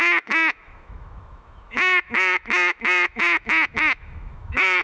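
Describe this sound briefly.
ZINK ATM double-reed duck call blown in four runs of short, abrupt quacks, about six in each run. It imitates a hen duck's quacking cadence.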